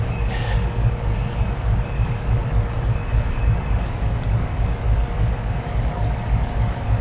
G.T. Ketjenweg, Amsterdam, Nederland - Wasted Sound Albermalen
Wasted Sound of a factory
Noord-Holland, Nederland, 6 November 2019